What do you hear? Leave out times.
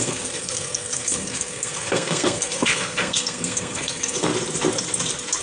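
Chicken nuggets frying in hot oil in a frying pan: a steady sizzle with frequent crackling pops, as fresh pieces are added to the oil.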